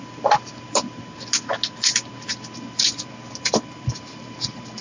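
Trading cards being handled on a table: a stack squared and tapped, giving about a dozen light, irregular clicks and taps.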